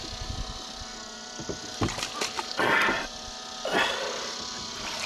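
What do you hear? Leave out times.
Largemouth bass splashing at the surface beside a kayak as it is landed by hand.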